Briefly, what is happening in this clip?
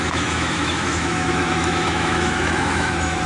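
Steady low background hum with a few faint, light clicks as a power plug and cord are handled and pushed into a power strip.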